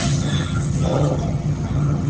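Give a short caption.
A person breathing hard.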